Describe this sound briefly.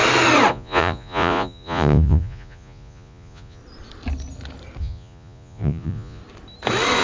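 Power drill running in bursts.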